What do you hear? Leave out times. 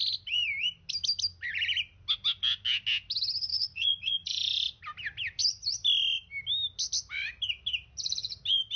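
Asian pied myna singing.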